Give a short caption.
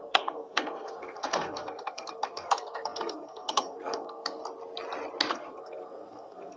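Typing on an external computer keyboard.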